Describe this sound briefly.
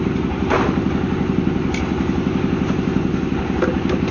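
A small engine running steadily.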